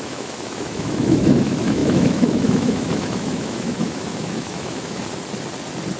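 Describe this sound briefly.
Steady rain with three thunderclaps.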